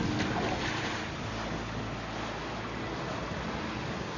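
Sea water rushing and splashing past a sailing yacht's hull and wake, with wind: a steady noise that eases over the first second and then holds level.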